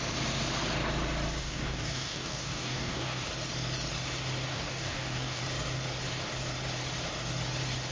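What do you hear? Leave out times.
Pressure washer engine running steadily under a constant hiss.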